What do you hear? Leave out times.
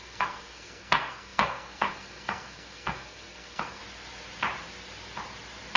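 Kitchen knife chopping a bell pepper on a wooden cutting board.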